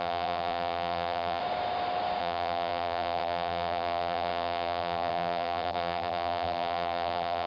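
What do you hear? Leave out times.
A laptop booting, giving a steady whir with a constant mid-pitched whine.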